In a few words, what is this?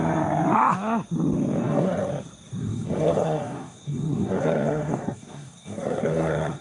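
human voice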